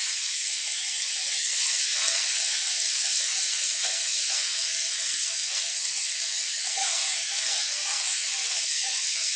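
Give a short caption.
Beef rib meat sizzling on a hot iron griddle.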